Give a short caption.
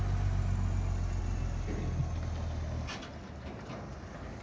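Heavy diesel trucks going by.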